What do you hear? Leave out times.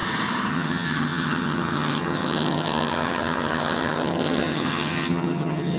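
RAF BAE Hawk trainer's Adour turbofan engine running at high power on its takeoff run, a loud steady jet roar.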